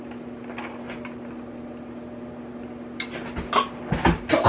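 A man sputtering in a quick run of short bursts from about three seconds in, reacting to a sip of a drink spiked with Listerine mouthwash. Before that only a steady low hum is heard.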